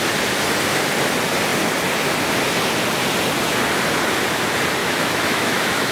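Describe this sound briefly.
Steady, loud rushing of ocean surf, an even wash of breaking-wave noise with no distinct individual waves standing out.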